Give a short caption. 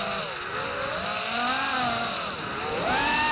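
Racing quadcopter's Racerstar BR2307S 2500KV brushless motors spinning DalProp T5045C props, heard from on board.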